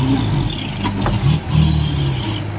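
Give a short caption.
Diesel engines of heavy earthmoving machines (bulldozer and dump trucks) running.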